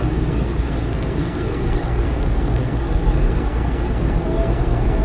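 SEPTA Market-Frankford Line subway-elevated train starting to pull out of a station, heard from inside the car: a low rumble that grows louder from about two seconds in, with a faint whine that rises slightly near the end as it gathers speed.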